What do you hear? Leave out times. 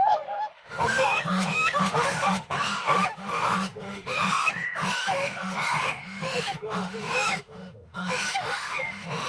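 Geese honking in a dense run of repeated calls.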